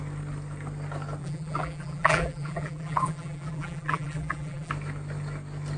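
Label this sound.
food mixing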